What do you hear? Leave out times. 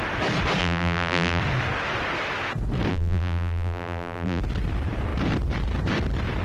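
Artillery barrage: shell bursts and gunfire follow one another densely, with a deep rumble underneath.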